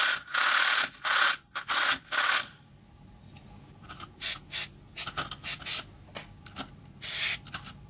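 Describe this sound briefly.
Angle grinder clamped in a vise running a wire wheel brush, with small screws held in pliers pressed against the wheel to clean off rust; the motor's steady hum sags in pitch again and again as each part is pushed onto the wheel.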